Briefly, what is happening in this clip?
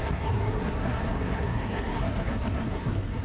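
Spec Miata race car's four-cylinder engine at full throttle, heard from inside the cabin.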